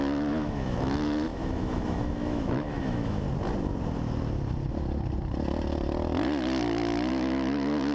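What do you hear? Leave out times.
Motocross dirt bike engine revving hard and falling off again many times as the rider works the throttle and shifts gears, heard through a helmet-mounted action camera.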